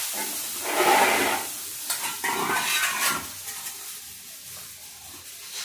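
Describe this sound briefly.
Patishapta batter and oil sizzling on a hot tawa over a gas flame.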